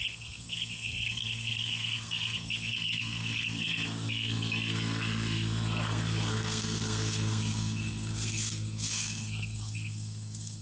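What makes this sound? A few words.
insects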